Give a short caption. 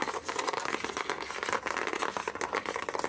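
Rapid ASMR scratching with the backs of fingernails across a surface.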